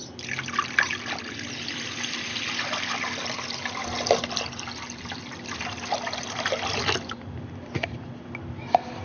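Water pouring from a jug into a pot, a steady splashing rush that stops about three-quarters of the way through, followed by a few light clicks.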